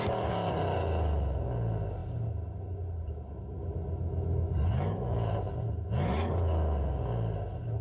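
A 2005 Chevy Silverado's 5.3-litre V8 idling loud through a Thrush Rattler muffler with the catalytic converters deleted, blipped four times with quick rises in revs that fall back to idle.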